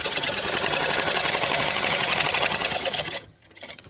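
Black domestic sewing machine running fast and evenly, stitching long basting stitches along a folded hem. It stops about three and a half seconds in.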